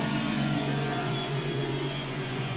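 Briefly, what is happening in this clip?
Honda Click 125 scooter's single-cylinder engine and CVT drive held at high revs at top speed on a chassis dyno, a loud, steady run of nearly constant pitch.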